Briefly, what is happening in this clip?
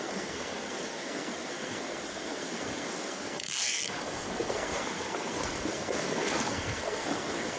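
Shallow mountain stream running over cobbles and riffles, a steady rushing of water.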